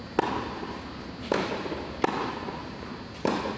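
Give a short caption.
Tennis balls struck by rackets and bouncing on an indoor hard court during a baseline rally: about seven sharp pops, each with an echo in the hall.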